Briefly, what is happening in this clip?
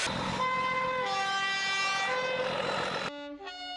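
A succession of British diesel locomotive horns, several different locomotives each giving short and longer blasts that step between high and low notes. Diesel engine noise from the passing locomotives runs under and between the blasts.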